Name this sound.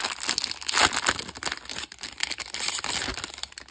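pack wrapper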